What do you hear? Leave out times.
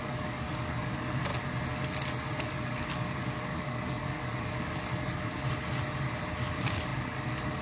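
A steady machine hum, with scattered light clicks of clam shells being set into a glass bowl of beaten egg.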